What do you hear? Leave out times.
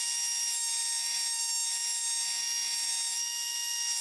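Pneumatic rotary tool running with a steady high whine, its grinding stone grinding the tip of a steel screwdriver bit flat, with a grinding hiss that comes and goes as the stone is worked against the steel in short passes.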